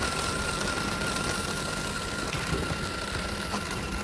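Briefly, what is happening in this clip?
Small DC gear motors of a homemade toy car running with a steady high whine.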